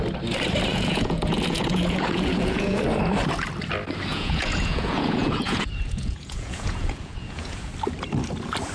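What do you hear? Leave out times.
Handling noises aboard a fishing kayak: scattered clicks and knocks of rod, reel and gear over water noise.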